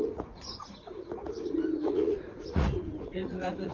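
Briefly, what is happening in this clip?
Doves cooing in a repeated low, wavering call, with small birds chirping.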